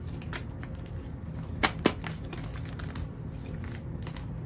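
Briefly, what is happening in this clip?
Hands crumbling and squeezing crushed pink powdery blocks in a plastic tub: soft crunching and crumbling of powder and chunks.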